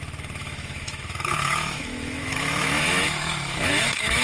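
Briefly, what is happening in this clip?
Dirt bike engine revving hard and easing off again and again, its pitch rising and falling, heard from on the bike.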